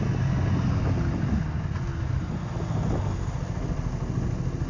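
KTM Duke 125's single-cylinder four-stroke engine running under the rider, easing off with a falling pitch about one and a half seconds in, then settling into a low, even pulsing chug near the end as the bike slows.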